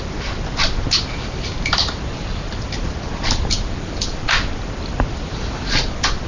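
A fingerboard being skated on a small desktop platform: a dozen or so sharp, irregular clicks and taps as the board's tail pops and the board lands and hits the surface, with brief rolling of its small wheels between.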